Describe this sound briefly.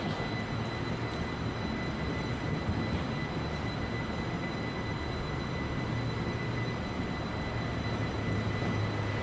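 Steady mechanical hum and rushing background noise, with a faint constant high-pitched whine and a few faint knocks.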